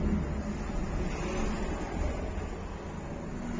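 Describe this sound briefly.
Road traffic close by: a motor vehicle's engine running with a steady low hum.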